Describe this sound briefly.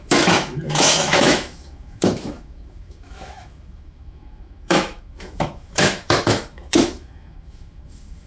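Mahjong tiles clacking: sharp clicks as tiles are set down on the table and knocked against one another while the hands are arranged. They come at irregular intervals, some singly and some in quick runs of several.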